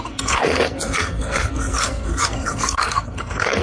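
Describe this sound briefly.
Hard freezer frost crunching and crackling in repeated bursts of sharp, crisp cracks.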